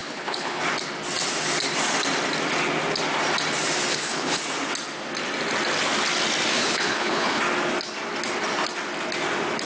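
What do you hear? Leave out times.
Flat-surface sticker labeling machine running.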